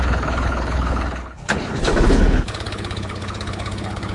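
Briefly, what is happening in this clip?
Tractor engine running steadily.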